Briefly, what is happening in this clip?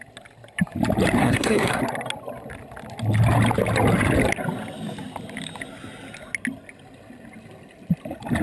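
A scuba diver breathing through a regulator underwater.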